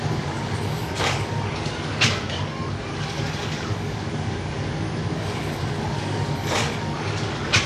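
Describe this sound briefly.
Automated flatbread production line running with a steady mechanical hum.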